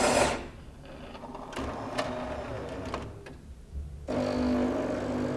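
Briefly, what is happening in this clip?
A small electrically driven machine runs through its working cycle.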